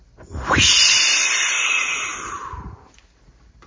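Toilet-flush whoosh: a rushing hiss that starts about half a second in, is loudest at first and fades away over about two seconds.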